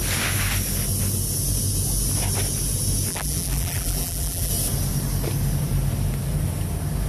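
Semi truck's diesel engine idling with a steady low hum, under a high steady hiss that stops about four and a half seconds in, with a few light clicks.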